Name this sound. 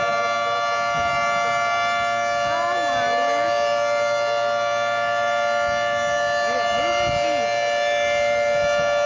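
warning siren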